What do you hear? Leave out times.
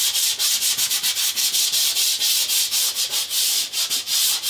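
Palm and fingers rubbing soft pastel into toothy pastel mat to blend the colours: a dry, scratchy hiss made of quick back-and-forth strokes.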